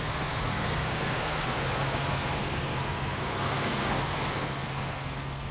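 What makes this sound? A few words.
ocean waves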